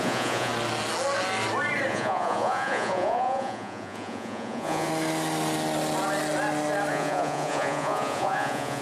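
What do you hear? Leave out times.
Bomber-class stock car engines running past on the track, each engine note falling in pitch as a car goes by.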